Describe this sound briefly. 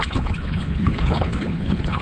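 Choppy water lapping and splashing against the bow of a canoe, in many small irregular splashes, over a steady low rumble of wind on the microphone.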